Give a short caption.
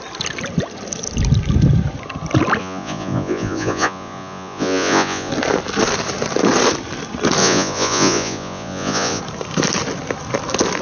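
Water sloshing and trickling with scattered knocks of gear being handled in an inflatable boat.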